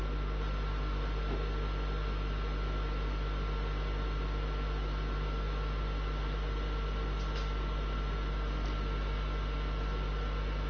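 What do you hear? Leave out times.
Steady machine hum with a deep low rumble and a thin, faint whine above it.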